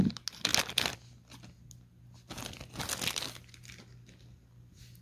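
Thin clear plastic bag crinkling and rustling as it is handled and opened to get a toy figure out, in two spells: one in the first second or so, with a bump near the start, and another around three seconds in.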